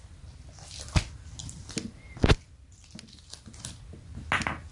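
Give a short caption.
Rustling and scraping as a boules set in its zippered fabric carry case is handled.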